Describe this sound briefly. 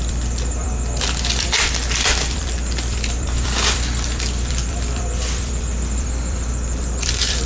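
Trading cards being handled: scattered short swishes and crinkly scrapes as cards are slid through the hand and laid down on a stack, with a steady low hum underneath.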